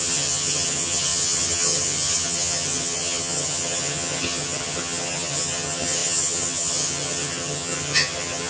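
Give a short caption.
Ground spice paste sizzling steadily as it is stir-fried in hot oil in a steel wok, with a couple of light clicks of the spatula against the wok.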